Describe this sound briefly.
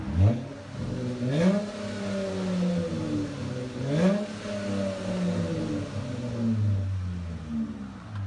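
2016 Dodge Charger SXT's 3.6-litre V6 running through a Flowmaster Super 44 muffler with the rear resonators deleted, idling steadily with a deep tone.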